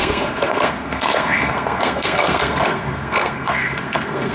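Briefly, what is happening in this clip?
A screwdriver undoing the positive terminal bolt on a Honda Trail 125's battery: scattered small metal clicks, taps and scrapes.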